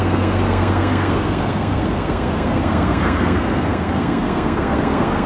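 Steady running noise inside a Tosaden streetcar: an even rumble with a low hum that eases off about halfway through.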